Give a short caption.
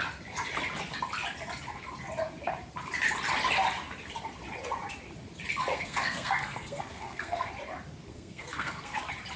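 Water in a filled bathtub being sloshed by hand.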